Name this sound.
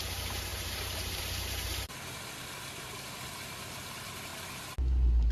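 car driving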